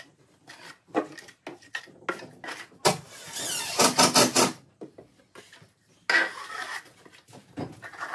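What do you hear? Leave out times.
Building work on a timber frame: irregular knocks, taps and scraping of tools and timber being handled. There are a few louder spells of clatter.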